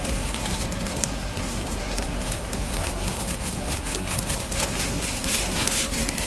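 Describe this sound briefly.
Plastic snack wrappers crinkling and crushed, crunchy white snack crumbs crackling as they are shaken out into a hand. Under it runs a steady low car engine hum.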